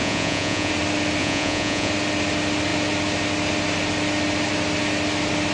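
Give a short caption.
Steady hum and hiss of the climate-control fan inside an enclosed Ferris wheel cabin, one low tone held constant over an even rush of air with no change.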